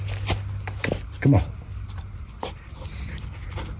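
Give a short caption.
A dog panting.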